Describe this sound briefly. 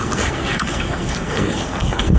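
Scattered crisp clicks and crackles as fresh lettuce leaves and dry roasted tamarind beetles are handled and wrapped together by hand.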